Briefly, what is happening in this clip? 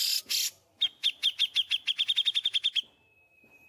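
Grey-cheeked bulbul (cucak jenggot) singing.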